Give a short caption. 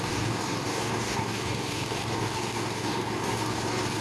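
Compact farm tractor's engine running steadily under load as it pulls a rotary tiller and corn planter through dry soil.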